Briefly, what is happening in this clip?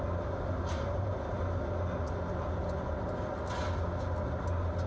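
Steady low drone of a fishing boat's engine and machinery under way in heavy seas, with a hiss of wind and water and a few faint clicks.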